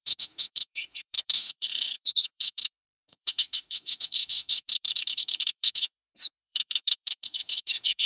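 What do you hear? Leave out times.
Small songbird singing.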